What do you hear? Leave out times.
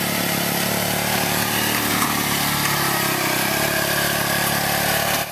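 2013 Arctic Cat 500 ATV's single-cylinder fuel-injected engine running steadily as the machine pushes a snow plow.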